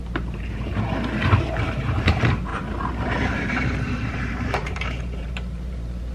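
Plastic toy semi truck and trailer (Disney Store Mack transporter) pushed by hand across a tabletop, its plastic wheels rolling faintly, with a few light clicks. It fades out about four and a half seconds in.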